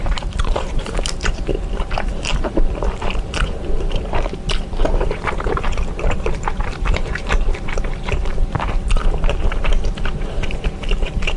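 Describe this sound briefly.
Close-miked chewing of thick, chewy Chinese glass noodles in soy-braised chicken sauce: steady wet mouth sounds full of small clicks.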